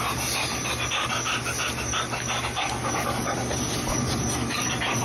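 A dog panting close by: a steady run of quick, rhythmic breaths.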